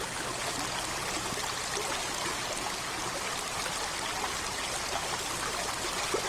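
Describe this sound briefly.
Stream water flowing steadily.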